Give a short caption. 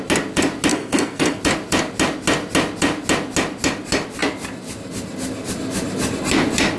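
Say-Mak air power hammer striking a round punch into a hot steel hammer blank, punching the eye, in runs of rapid, evenly spaced blows broken by short pauses.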